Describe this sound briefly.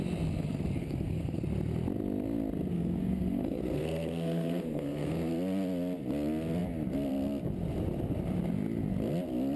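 2008 Honda CRF250R's single-cylinder four-stroke engine under hard riding, its pitch climbing and dropping again and again as the throttle is opened, the gears are shifted and the throttle is rolled off. The engine is loud and close throughout.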